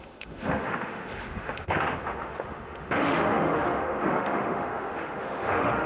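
Combat sounds: about four heavy booms of weapons fire and explosions, each trailing off in a long rolling echo, with a few sharp cracks of gunfire in between.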